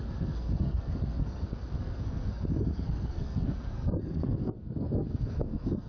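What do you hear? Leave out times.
Wind buffeting the microphone in irregular low gusts over a steady hiss of road traffic.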